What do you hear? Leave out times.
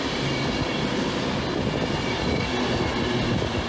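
Avanti West Coast Class 390 Pendolino electric train running along the platform.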